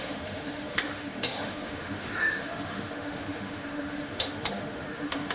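Sliced onions and green capsicum sizzling in hot oil in a metal kadhai, with a spatula scraping and clicking against the pan a few times, most often near the end.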